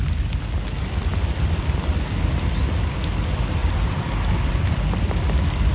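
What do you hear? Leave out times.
Steady rain falling, with scattered sharp ticks of single drops over a low rumble.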